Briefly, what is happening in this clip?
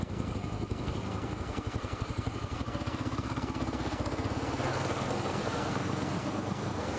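Kawasaki KLR650's single-cylinder engine running steadily as the bike rides a dirt trail into a creek.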